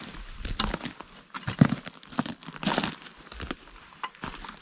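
Close, irregular rustling and crunching, with sharper crackles about two and three seconds in.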